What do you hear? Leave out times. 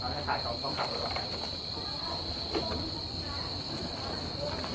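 Crickets trilling steadily at one high pitch, with a few light knocks and faint voices in the background.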